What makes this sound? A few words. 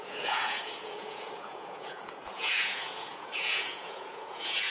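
hiss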